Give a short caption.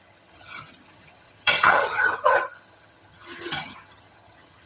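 A metal spoon stirring diced bottle gourd and minced meat (lauki keema) in a metal pot, in groups of short scraping strokes with brief pauses between.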